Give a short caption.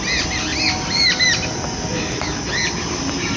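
Birds chirping in short arched phrases, on and off, over a steady high insect drone.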